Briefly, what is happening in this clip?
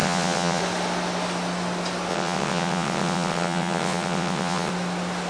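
Steady hum of the car ferry Blue Dolphin's engines and onboard machinery as heard inside the passenger deck: one constant drone tone with an even rush of ventilation noise over it.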